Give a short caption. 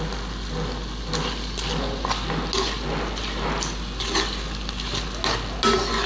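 Spatula scraping and knocking against a nonstick wok as sausage slices and dried anchovies are stir-fried in sambal chili paste, in irregular strokes over a low, steady sizzle.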